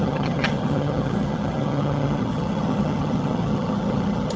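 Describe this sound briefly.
Steady low background hum and hiss.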